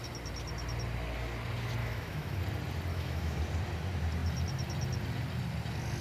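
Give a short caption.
A low, steady rumble that grows gradually louder.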